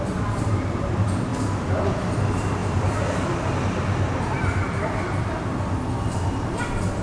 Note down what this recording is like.
recording from my balcony. with somebody playing soprano saxophone and distant sounds from the annual rotterdam city race.